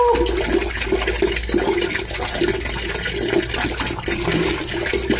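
Water splashing and gurgling as a wet dog is washed with a hose and water scooped from a basin, with many short bubbly splashes. A brief vocal sound comes at the very start, and it is the loudest moment.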